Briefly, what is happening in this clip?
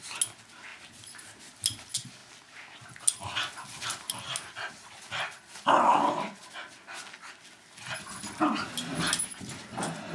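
Two small terriers, a West Highland white terrier and a Westie–schnauzer cross, play-wrestling: scuffling with growls in irregular bursts.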